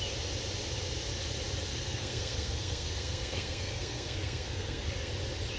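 Outdoor background noise: a steady low rumble with a few faint, brief chirps scattered through it.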